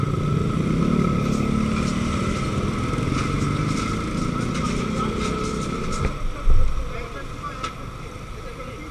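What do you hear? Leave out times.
Road traffic with vehicle engines, a motorcycle among them, and background voices.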